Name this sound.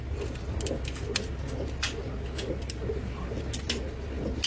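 plastic valve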